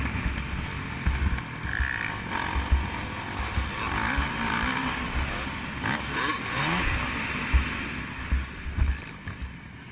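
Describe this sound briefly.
Motocross dirt bike engine revving up and down as it is ridden around a dirt track, with heavy wind buffeting on an on-board camera microphone and sharp knocks from the bumps.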